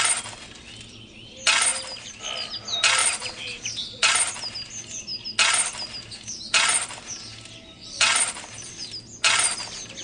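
Miniature shovel scraping and scooping through dry sand and cement powder: about nine short gritty scrapes, one every second or so, as the dry mix is stirred together. Birds chirp faintly in the background.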